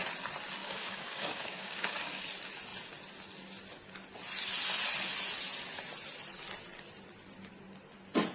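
Fish pieces sizzling in hot oil in a kadai on a high flame, with light spatula scrapes as they are lifted out. The sizzle swells about halfway through, then dies away once the pan is empty, and one sharp knock comes near the end.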